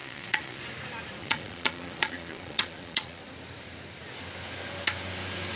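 A heavy steel cleaver chopping chicken on a wooden tree-stump block: about eight sharp chops, irregularly spaced, the last a second or so before the end. A low steady hum grows in the background from a little past the middle.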